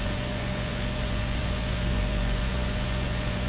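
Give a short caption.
Steady hiss with a low electrical hum and a faint high whine. This is the background noise of a silent home-movie transfer, with no other sound.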